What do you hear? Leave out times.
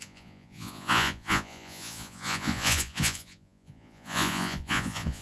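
A large kitchen knife cutting through a slab of tiffin made of chocolate, crushed digestive biscuits and Maltesers, on baking parchment.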